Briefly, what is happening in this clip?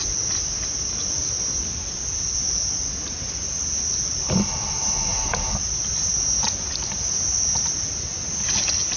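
Steady high-pitched chorus of insects, gently pulsing.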